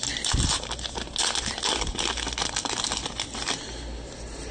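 Topps Heritage baseball card pack wrapper torn open and crinkled by hand: a dense run of sharp crackles that stops about three and a half seconds in.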